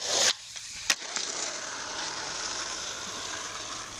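Skateboard wheels rolling on asphalt in a steady grinding rush, with a loud burst right at the start and a single sharp clack about a second in.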